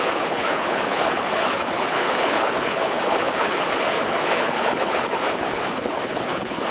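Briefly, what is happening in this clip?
Steady rush of water past the hull of a harbour ferry under way, with a faint steady engine hum underneath.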